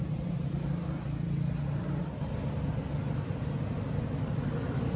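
Steady low hum of a running engine, with a background hiss.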